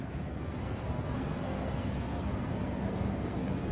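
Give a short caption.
Steady low outdoor rumble that holds at one level.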